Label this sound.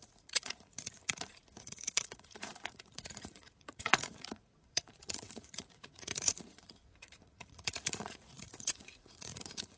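soap cutting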